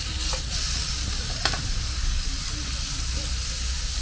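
Food sizzling in a frying pan on a portable gas camping stove as it is stirred, with a few sharp clicks of the utensil against the pan.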